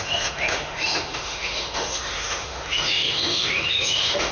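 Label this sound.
birds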